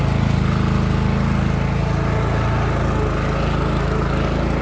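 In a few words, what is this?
lawn mower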